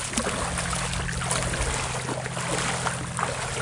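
Rubber boots wading through shallow water, splashing with each step in an irregular series, over a steady low hum.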